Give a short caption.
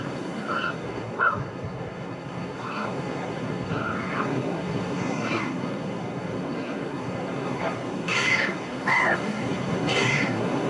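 Birds calling over a steady wash of surf.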